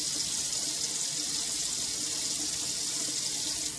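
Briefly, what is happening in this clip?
Kitchen faucet running a steady stream of water into a stainless steel sink.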